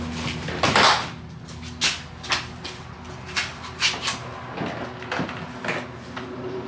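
Irregular knocks, bumps and scrapes of plastic storage bins and a cardboard Christmas tree box being shoved and shifted through a ceiling attic hatch at the top of a wooden ladder, the loudest knocks near the start and about a second in. A faint steady low hum runs underneath.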